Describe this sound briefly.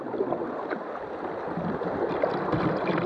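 Water rushing and splashing around a kayak's hull as it runs down a shallow riffle, growing louder through the stretch.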